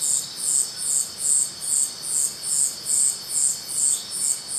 Iracambi - loud declination
recorded at Iracambi, a NGO dedicated to preserve and grow the Atlantic Forest